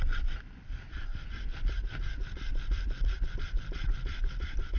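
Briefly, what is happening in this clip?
Pocket saw cutting through wood in quick, even back-and-forth strokes.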